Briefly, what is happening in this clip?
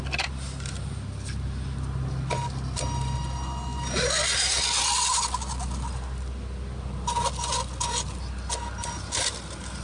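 Radio-controlled car driven in short spurts on concrete: a steady motor whine that comes and goes as the throttle is applied and released, rising and falling in pitch a few times, with a few sharp clicks.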